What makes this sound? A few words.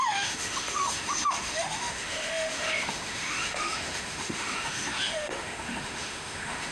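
animal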